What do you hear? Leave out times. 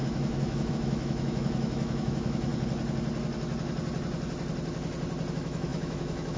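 Wonyo WY1201CM single-head, 12-needle embroidery machine running and stitching, a steady mechanical sound made of fast, even needle strokes.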